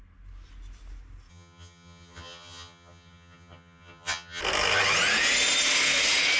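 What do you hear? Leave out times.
Power tool working wood.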